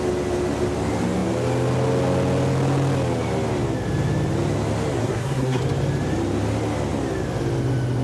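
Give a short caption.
Airboat's engine and propeller running loud and steady, the engine speed dropping and climbing back several times as the boat crosses the ice.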